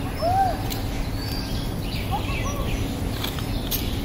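Outdoor ambience: steady low background noise with scattered faint bird chirps, including one short rising-and-falling call about half a second in, and a few light clicks in the second half.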